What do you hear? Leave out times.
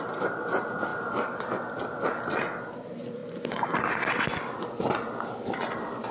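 A hand brushing and scraping crumbs off a sofa's fabric cushion.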